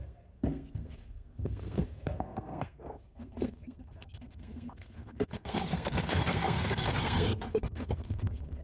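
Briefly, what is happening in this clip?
A cordless drill spins a drum auger's cable in a shower drain.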